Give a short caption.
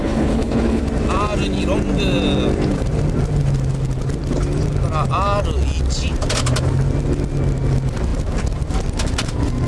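Rally car engine heard from inside the cabin at speed on a snow stage. Its pitch climbs and drops again and again as the driver accelerates and changes gear.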